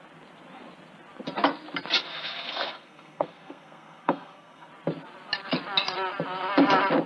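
Housefly buzzing in two passes, its whine wavering in pitch, with a few sharp clinks of utensils against the dishes in between.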